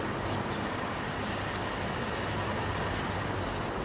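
Steady background noise with a low hum, even throughout, with no distinct knocks or clicks standing out.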